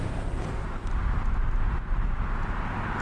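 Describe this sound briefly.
Diesel engine of a departing SM30 shunting locomotive running with a steady low drone and a thin steady hum, mixed with wind noise on the microphone.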